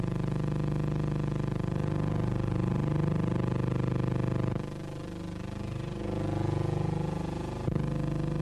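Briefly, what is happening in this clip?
Military vehicle engines running in a steady drone.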